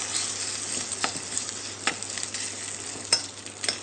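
Freshly poured hot-oil tempering sizzling on gongura chutney in a steel bowl, the hiss dying away as it cools. A metal spoon stirs it in, clinking against the steel bowl a few times.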